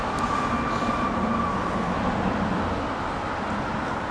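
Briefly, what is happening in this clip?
Road traffic going by, several vehicles passing one after another, each a slow swell and fade in the noise.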